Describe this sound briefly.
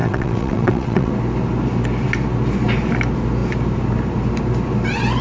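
A few small metallic clicks from coil leads being tightened on a rebuildable dripping atomizer deck, over a steady low hum.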